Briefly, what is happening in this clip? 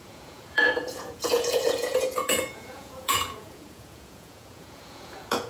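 A metal measuring cup and spoon clinking against a glass jar and a glass pitcher as fruit is spooned into the drink.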